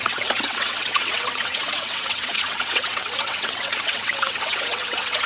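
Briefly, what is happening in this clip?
Water rushing and trickling steadily as it swirls in a whirlpool funnel in a plastic basin.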